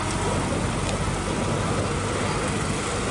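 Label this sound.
engine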